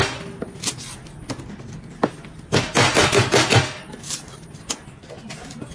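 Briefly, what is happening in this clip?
Steel cleaver chopping rapidly on a thick wooden chopping block.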